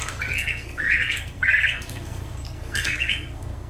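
Ducklings peeping, about four short clusters of shrill calls.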